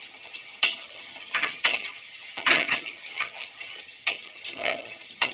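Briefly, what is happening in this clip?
Wooden spatula stirring thick papaya and mango chutney as it fries in a kadai: irregular knocks and scrapes against the pan over a faint sizzle.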